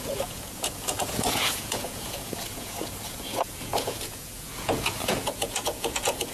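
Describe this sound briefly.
Gloved hands refitting a washing machine's plastic heater cover.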